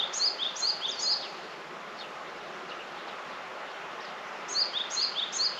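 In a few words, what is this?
songbird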